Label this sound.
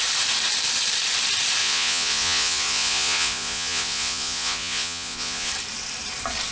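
frying meat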